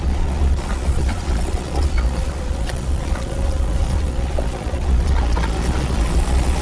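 A 4x4 driving slowly over a rough, rutted dirt track: a steady low rumble from the engine and tyres, with a few faint knocks as it rides over stones and ruts.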